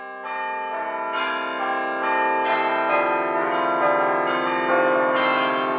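Bells ringing, struck one after another about once or twice a second, each tone ringing on so the notes pile up, then cutting off abruptly near the end.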